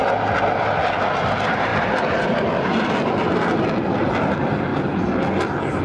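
Jet noise from Black Knights F-16 fighters flying an aerobatic display overhead: a loud, steady rushing sound that eases slightly near the end.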